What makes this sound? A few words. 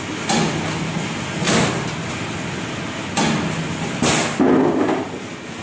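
coconut breaker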